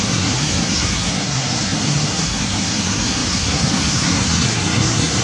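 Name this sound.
ocean surf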